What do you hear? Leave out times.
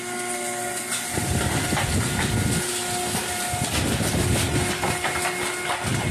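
Hydraulic drive of a PTR 2300 downstroke baler running as a PET #1 bottle bale is ejected.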